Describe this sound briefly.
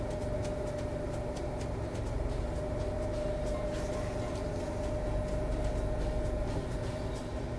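A steady mechanical hum holding a constant tone, with faint ticks scattered through it.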